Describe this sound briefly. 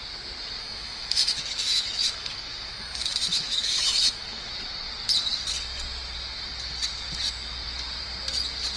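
Portabee 3D printer's extruder stepper motor whining high and chirping in short bursts as it pushes filament out through the hot nozzle.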